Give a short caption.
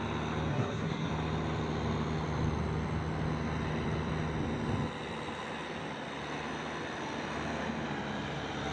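Kubota M6040SU tractor's diesel engine running steadily under load as it works through flooded paddy mud with its blade and rotary tiller.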